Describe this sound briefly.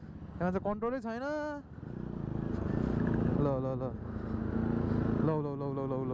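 A motorcycle running in slow traffic, heard from the rider's seat as a steady low engine and road rumble. A person's voice comes in several phrases over it and is the loudest sound.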